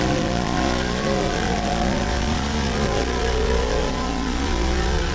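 A 408-cubic-inch stroker V8 with a four-barrel carburettor on a dual-plane intake manifold, running loudly and continuously on an engine dynamometer.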